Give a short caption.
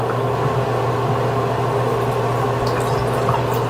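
Steady low mechanical hum in a small room, with a few faint light clicks and taps of small things being handled on a counter.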